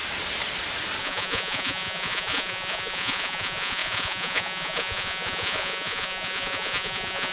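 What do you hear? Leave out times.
Steady, even hiss of outdoor background noise.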